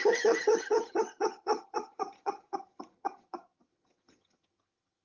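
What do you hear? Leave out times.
A man's hearty laugh.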